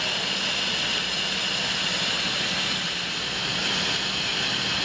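Spindle of an Okuma & Howa 2SP-25HG CNC twin-spindle vertical lathe spinning at speed: a loud, steady high whine over a low hum.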